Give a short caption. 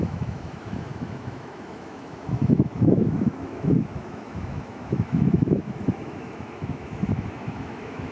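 A train passes through a closed level crossing.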